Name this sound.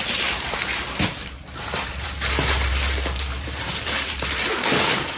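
plastic packaging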